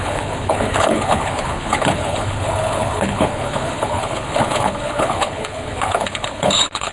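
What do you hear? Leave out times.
Wrench clicking irregularly while backing out the 10 mm bolt that holds a plastic coolant expansion tank, with small knocks of metal on the tank.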